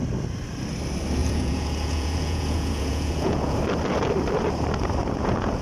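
Wind buffeting the microphone of a moving vehicle, with a low steady hum underneath; about halfway through, the rushing turns rougher and spreads higher.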